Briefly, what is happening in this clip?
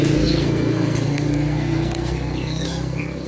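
A cloth cover rustling as it is pulled over a wire bird cage.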